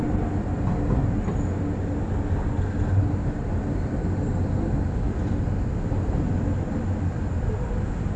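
Kanto Railway KiHa 310 series diesel railcar running, heard from behind the driver's cab: a steady engine drone with a low hum under the rolling noise.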